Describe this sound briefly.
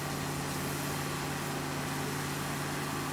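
Steady diesel engine drone of farm machinery harvesting wheat, with an International 1420 axial-flow combine running close alongside. It holds an even low pitch throughout.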